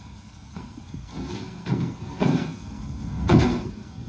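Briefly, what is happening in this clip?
Several sudden clunks and knocks.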